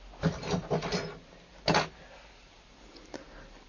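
Small tools and objects being picked up and handled on a workbench: a few short bursts of rubbing and rattling in the first second and a half, a sharper one about two seconds in, then a couple of faint ticks.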